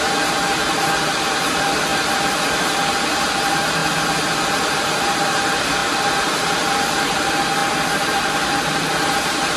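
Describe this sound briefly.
Cooling fans of a rack of network switches and servers, including a Cisco UCS 6296UP fabric interconnect and HP ProLiant DL380p Gen8 servers, running steadily: an even rushing hum with a steady whine.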